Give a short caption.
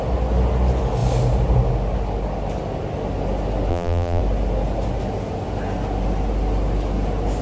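MTR Island Line Q-Train running through a tunnel, heard from inside the car: a steady low rumble of wheels and running gear.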